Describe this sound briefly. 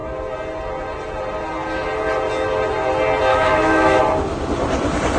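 Diesel freight locomotive's air horn blowing the grade-crossing signal, long, long, short, long, as the CSX-led container train passes. The final long blast drops in pitch as the locomotive goes by. The rumble and rail clatter of the train grow under the horn.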